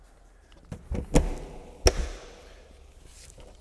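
Plastic service-locker hatch on a motorhome's side wall being handled and shut: a short clatter, then two hard plastic knocks less than a second apart as the door closes and latches.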